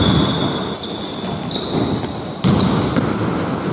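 Basketball being bounced on a hardwood gym floor during play, several separate thuds, with sneakers squeaking on the floor as players run.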